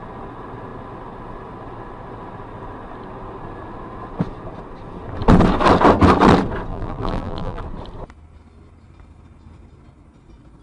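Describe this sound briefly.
Road and engine noise of vehicles on dash-cam recordings, changing abruptly between clips.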